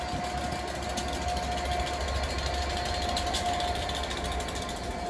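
EWS Class 67 diesel-electric locomotive, with its two-stroke V12 diesel, running past: a steady low engine rumble with a steady whine above it.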